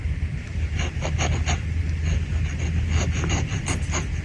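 Glass dip pen nib scratching on paper as a word is written: a string of short, soft scratches in quick succession.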